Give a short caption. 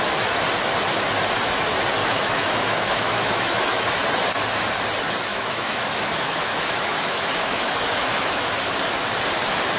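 Heavy rain falling steadily on palm foliage, an even, unbroken hiss.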